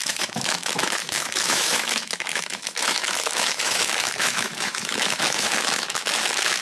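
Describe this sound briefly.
Foil mystery-plush bag crinkling continuously as hands pull it open and work the plush out, with dense quick crackles.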